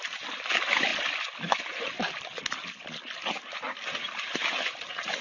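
Wet mud splashing and splattering in irregular bursts as a dog rolls and wriggles on its back in a muddy puddle.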